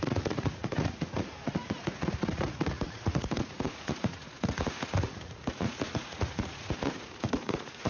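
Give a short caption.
A malfunctioning fireworks display going off at close range.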